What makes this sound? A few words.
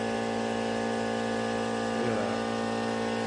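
electric motor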